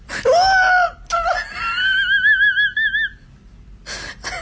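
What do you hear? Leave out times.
A person laughing hard: high-pitched wheezing squeals and gasps.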